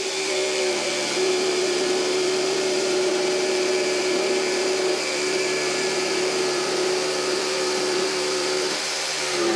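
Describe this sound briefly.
DeWalt XR cordless jigsaw cutting a curve through a 2x6 board, its motor and blade running steadily. The motor pitch dips briefly a few times as the cut is steered.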